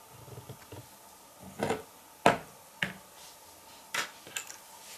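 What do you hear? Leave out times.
Irregular sharp plastic clicks and taps as K'nex rods and connectors are handled and clicked together.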